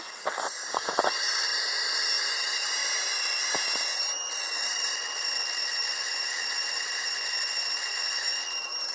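12-volt ignition coil, switched by a MOSFET, firing a spark plug continuously: a steady hissing buzz of rapid sparks with high whining tones. It grows louder about a second in, with a few sharp clicks near the start.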